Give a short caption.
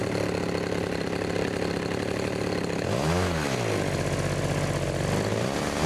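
17cc NGH two-stroke model-aircraft engine running steadily on a test stand during its first run, with the propeller turning.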